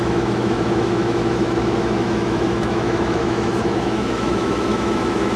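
Window air conditioner running: a steady hum with a faint high whine.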